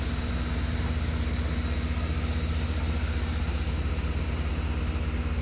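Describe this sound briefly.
Diesel engine of a heavy earthmoving machine running steadily with a deep, loud rumble.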